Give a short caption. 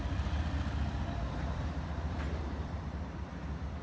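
Diesel-electric freight locomotives passing with their engines running in a steady low drone.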